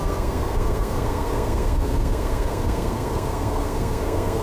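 Gusty wind rumbling over the microphone, with a faint whine from the RC flying wing's brushless electric motor in flight that falls slightly in pitch about a second in.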